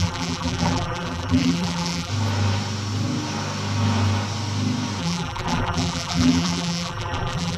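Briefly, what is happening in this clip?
Electric drive of a 500 kg stainless steel paddle blender running, its paddle agitator turning in an empty trough.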